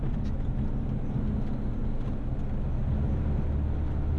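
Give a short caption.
Heavy rigid truck's diesel engine running steadily under way, a continuous low drone mixed with road noise, heard from inside the cab.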